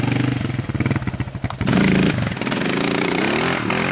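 Dirt bike engine running and revving, getting louder about halfway through with its pitch climbing as it picks up speed.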